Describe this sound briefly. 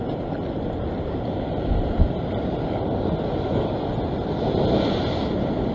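Ocean surf washing over a rock shelf, with wind buffeting the microphone.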